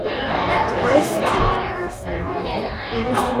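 Background chatter of many people talking at once, with no single voice standing out.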